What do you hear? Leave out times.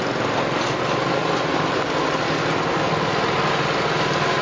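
Diesel engine of a Mitsubishi light truck loaded with sugar cane, running steadily as it drives past close by, mixed with the higher buzz of a small motorcycle engine alongside.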